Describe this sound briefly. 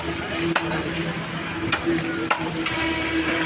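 Wooden mallet knocking a chunk of catfish onto a fixed boti blade to drive the blade through it: about seven sharp, separate knocks at an uneven pace. A steady low hum runs underneath.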